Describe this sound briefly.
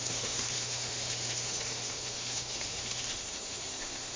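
Chicken pieces shallow-frying in oil in a pan: a steady sizzle with scattered crackles and pops, over a low steady hum.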